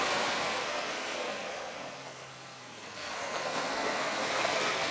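Small waves breaking and washing up a sandy beach as a steady rushing hiss. The wash swells, eases off about halfway through, then swells again with the next wave.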